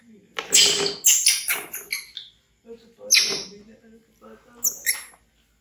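Baby monkey screaming loudly in several shrill, high-pitched bursts: a run of cries about half a second in, another sharp scream about halfway through and short high squeals near the end. These are fear screams at a toy crocodile.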